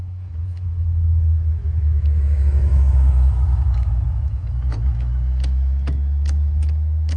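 A motor vehicle passing close by: a low engine drone that swells to a peak about three seconds in, then slowly eases off. From about five seconds in, sharp metal clicks come from the car jack as its handle is worked.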